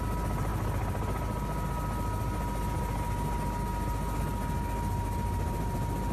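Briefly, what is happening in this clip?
Helicopter running steadily, heard from inside the cabin: a dense rotor and engine rush with a high whine that sinks slightly in pitch.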